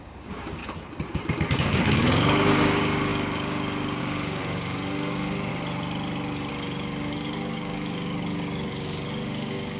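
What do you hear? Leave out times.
Small gasoline engine of a walk-behind lawn mower being pull-started.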